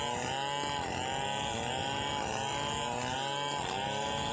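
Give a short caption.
Two Stihl chainsaws cutting lengthwise into timber planks, both engines held at high revs.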